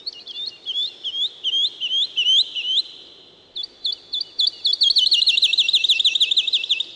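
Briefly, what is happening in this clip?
Tree swallow twittering: quick runs of short, sharp chirps in three bursts after a brief lull.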